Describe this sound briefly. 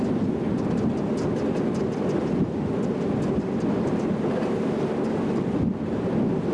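Paddle steamer Waverley under way: a steady low rumble of its paddle wheels and steam engine, with wind buffeting the microphone.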